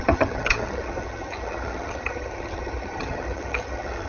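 Light clicks and ticks from a hand-held 3D-printed PLA bracket and its metal insert being handled and fitted, several in the first second and one sharper click near the end.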